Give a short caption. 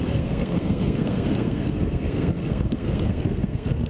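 Off-road motorcycle engine running steadily at speed on a dirt track, heavily mixed with wind buffeting on the bike-mounted camera's microphone.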